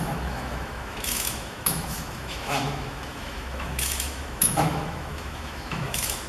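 Hand socket ratchet clicking in short, irregular strokes with light metal clinks, as bolts on the front suspension strut are worked.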